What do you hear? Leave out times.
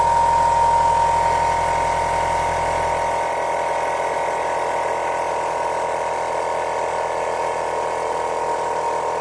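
Air compressor of a Coaler Systems train-horn kit running steadily, pumping up its air tank as the pressure builds.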